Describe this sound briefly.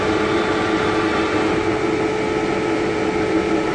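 Vanguard CW61 large engine lathe running, a steady mechanical hum from its gear drive.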